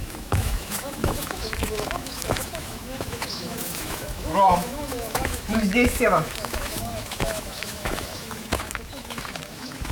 Chufut-Kale, cavetown, Bahkchsysaray, Crimea, Ukraine - In-& outside a 3-floor-cavelandscape
Chufut-Kale is one of 3 cavetowns in the area of 10kms around Bahkchsysaray, one of the last remaining settlements of Crimean Tatars, the local muslim minority.
The history of the cavetowns goes back into the 6th century, Byzanthine time, but no definite history is agreed on, even wikipedia the information on site diverge. It seems certain, that fron the 10th century on, the place was mainly populated by Alans, the most powerful Sarmantian tribes of Iranian decent, that adopted Christianity. The Tatar horde of Emir Nogai took over Bakhchsysaray in 1299, and at the turn of the 15th century Tatars settled Karaite (a Jewish Sekte) craftsmen in front of the eastern line of fortifications. The significance of Kyrk-Or, the original name, as a stronghold declined, and the Crimean Khan, Menglis-Girei, moved his capital to Bakhchsysaray. The old town remained a citadel of Bakhchsysaray and a place of incarceration for aristocratic prisoners. In the mid-17th century Tatars left Kyrk-Or.
16 July, 17:35